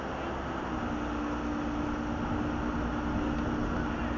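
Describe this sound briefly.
Case backhoe engine running steadily while the boom digs.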